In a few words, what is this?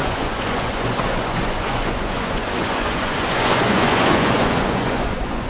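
wind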